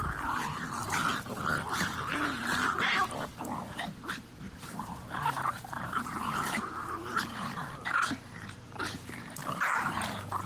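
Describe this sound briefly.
Small dogs play-fighting, growling almost without pause, with several sharp, loud yaps breaking through.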